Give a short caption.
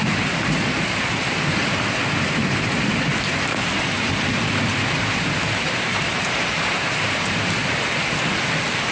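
Steady rain falling during a thunderstorm, with low thunder rolling and swelling several times. A few sharp ticks stand out.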